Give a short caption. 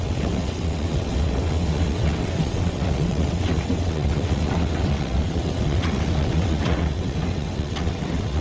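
Steady running noise heard inside the cab of Southern Railway 4501, a 2-8-2 Mikado steam locomotive under way: the din of running gear and wheels on rail, with steam hiss and a few faint clicks.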